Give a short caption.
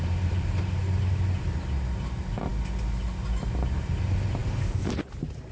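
Car driving slowly, engine and tyre rumble heard from inside, with a steady low hum.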